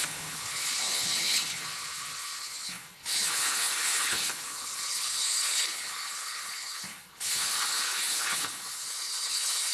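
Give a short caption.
Hypertherm-powered plasma torch on a CNC table cutting steel plate, making a loud rushing hiss.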